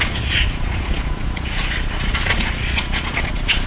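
Light rustling and small clicks of plastic and cardboard product packaging being handled and lifted out of a box, with a sharper click near the end.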